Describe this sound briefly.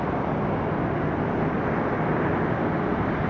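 Jet airliner engine noise near an airport: a steady rumble and rush with a faint steady whine.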